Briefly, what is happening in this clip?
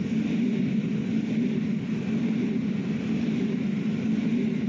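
SBB Giruno (Stadler SMILE) electric multiple unit in double traction passing close by.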